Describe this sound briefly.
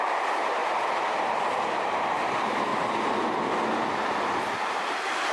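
Electric trains running along the track, with a steady loud rumble and wheels clattering over the rail joints.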